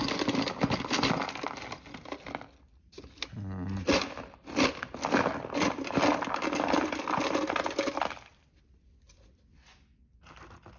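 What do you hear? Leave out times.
Small steel bolts, washers and brackets clinking and rattling against each other as a hand rummages through a pile of rusty hardware.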